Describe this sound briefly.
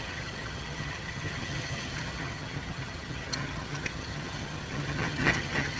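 Wind and sea washing around the rocks, heard on an action camera's microphone. There are a few faint clicks.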